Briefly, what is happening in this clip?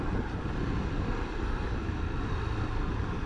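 Honda XRE300 single-cylinder motorcycle engine running steadily at low road speed in traffic, mixed with steady wind rush on the microphone.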